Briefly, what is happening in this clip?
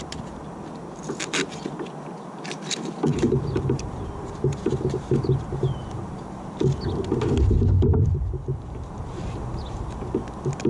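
Scattered clicks, knocks and scrapes of fiber-optic cable and foam floats being handled in a small boat.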